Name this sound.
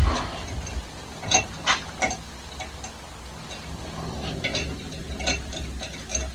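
animal skinning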